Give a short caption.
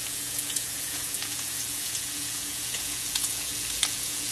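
Strips of smoked bacon frying in their rendered fat in a nonstick pan at medium heat: a steady sizzle with scattered pops and crackles as the bacon crisps.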